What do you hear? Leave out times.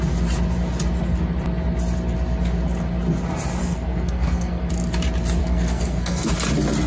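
Clicks, knocks and clatter of cans, plastic bottles and pouches being set into a refrigerator's door shelves and moved around its plastic compartments.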